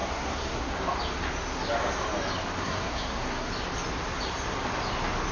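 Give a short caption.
Small birds chirping repeatedly in short, high calls over a steady low background noise, with faint distant voices.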